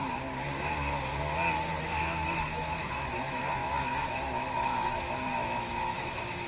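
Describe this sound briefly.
Jet ski (personal watercraft) engine running under way, its pitch rising and falling with the throttle over the rush of water churned up by the hull.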